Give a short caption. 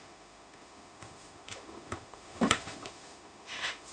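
Plastic Lego bricks being handled and pressed together on a wooden table: scattered light clicks at irregular times, with a few brief rustles.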